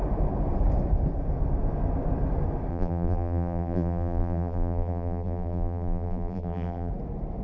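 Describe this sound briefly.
Cabin sound of a 1969 Ford Aero Willys under way: its inline-six engine running steadily with road noise, heard from inside the car.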